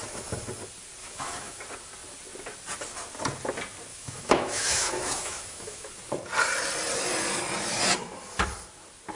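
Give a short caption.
Rubbing and scraping against freshly fitted coving as it is smoothed into place and excess adhesive is worked off the joint with hands and a brush. Short scrapes and light knocks come irregularly.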